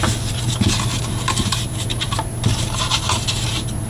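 White cardstock being folded, creased and handled on a cutting mat: soft paper scrapes with about four light taps, over a faint steady low hum.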